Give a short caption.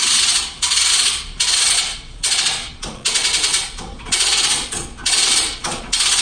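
Manual chain hoist being hauled by its hand chain to lift a car.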